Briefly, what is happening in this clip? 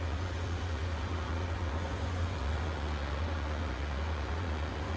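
Bucket truck's engine running steadily at idle, a deep constant hum.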